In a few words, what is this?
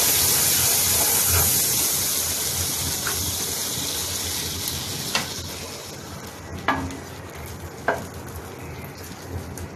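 frying butter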